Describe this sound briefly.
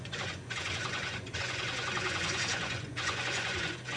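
Bowl gouge cutting a spinning wooden bowl blank on a lathe while rough-turning: a loud, steady cutting noise over the lathe's low hum.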